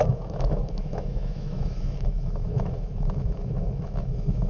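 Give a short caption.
Wind buffeting the microphone, a steady low rumble, with a few faint short sounds over it.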